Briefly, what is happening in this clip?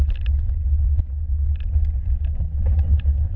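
Mountain bike riding over a packed-snow trail, heard through a bike-mounted camera: a loud steady low rumble of wind and vibration on the mount, with frequent clicks and rattles as the bike jolts over bumps.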